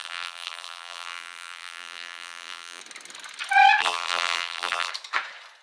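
Rapid mechanical ticking over a hiss, with a short squeal of several pitches about three and a half seconds in and a few sharp clicks after it, stopping shortly before the end.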